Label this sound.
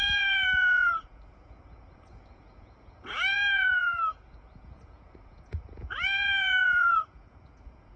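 cat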